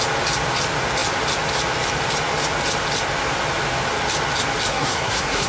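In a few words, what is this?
wire brush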